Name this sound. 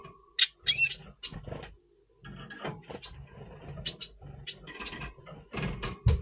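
red siskin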